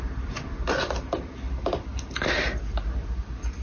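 Small LEGO model being handled in the fingers: a handful of faint, scattered clicks and taps of plastic bricks.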